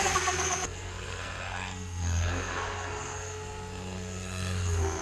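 KDS Innova 550 electric RC helicopter flying aerobatics, its motor whine and main rotor blade sound shifting in pitch and swelling as it moves about. It is loudest at the very start, where the pitch drops, and swells again a little after two seconds and near the end.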